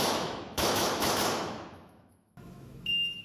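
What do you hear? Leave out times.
Pistol shots fired in quick strings of two to five during a practical shooting stage, about thirty in all, each ringing out with a long echo off the hard walls of an indoor range. Brief pauses between strings come as the shooter moves to new positions.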